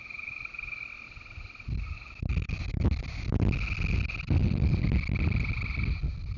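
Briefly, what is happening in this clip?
Insects trill steadily at a high pitch, like crickets.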